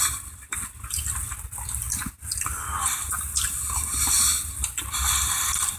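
A person chewing a mouthful of a barbecue chicken sandwich, faint and wet, with small irregular mouth clicks.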